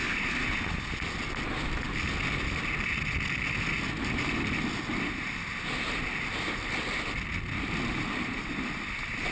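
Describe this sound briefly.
Skis sliding and scraping over chunky, well-ridden snow at speed, with wind rushing over the camera microphone.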